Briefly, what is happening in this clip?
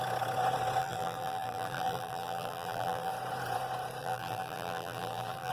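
Scroll saw running steadily while its blade cuts a 35-degree bevel through a wooden bowl blank to free a ring.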